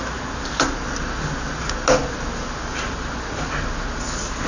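Craft knife drawn along an acrylic ruler, cutting through paper on a cutting mat. There are two sharp clicks, the second the louder, and a faint scratchy hiss near the end.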